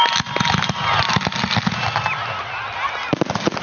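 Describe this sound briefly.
Aerial fireworks going off.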